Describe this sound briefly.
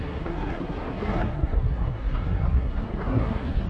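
Wind buffeting a GoPro action camera's microphone during a fast ski descent, with skis hissing and scraping on the piste.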